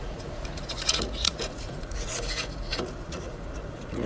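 Hands handling an old tar-filled capacitor block in its cardboard wrapping, with rubbing and a few short scrapes scattered through.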